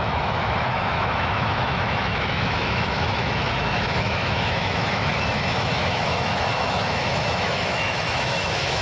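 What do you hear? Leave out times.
Boeing 747-400 jetliner on final approach, its four jet engines making a loud, steady roar.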